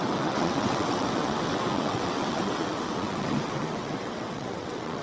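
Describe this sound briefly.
Rushing, churning water of a ship's wake foaming along the hull in rough sea.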